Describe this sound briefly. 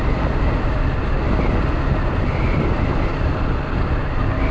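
Dafra Next 300 motorcycle engine running under way, heard from the rider's seat. Its pitch rises and falls several times as the bike accelerates and shifts.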